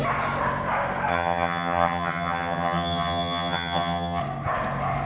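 Dogs barking and yipping, with a steady low hum underneath.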